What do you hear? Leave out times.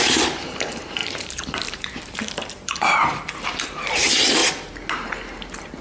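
Close-up mouth sounds of eating tomato-stewed beef brisket mixed with saucy rice: wet chewing and slurping of spoonfuls, with about six louder noisy bursts spread through.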